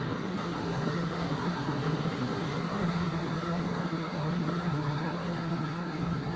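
Toyota four-wheel drive's engine running steadily at low speed, heard from inside the cab as it creeps through flood water over the road.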